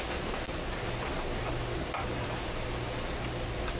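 A few light clicks and taps as a power cord and plug are handled on a wooden workbench, over a faint steady low hum that sets in about a second in.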